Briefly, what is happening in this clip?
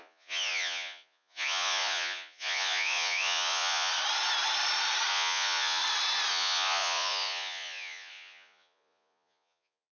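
Freshly repaired old Bosch mains-powered hammer drill, triggered in a few short bursts with its motor whine rising each time.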